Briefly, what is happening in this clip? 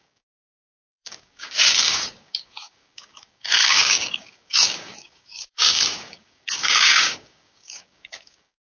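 Crisp white crackers crunching as they are bitten and chewed.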